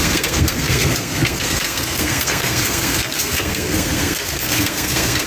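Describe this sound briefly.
Heavy rain mixed with hail pelting pavement and parked cars: a dense, steady patter of countless small impacts.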